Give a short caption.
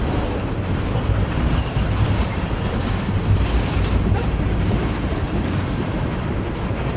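Freight train tank cars rolling past: a steady, loud rumble of steel wheels on the rails.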